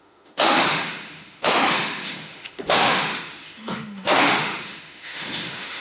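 Four handgun shots fired about a second apart, each followed by a long echoing tail off the range's concrete walls. A thin high ring follows the second and third shots.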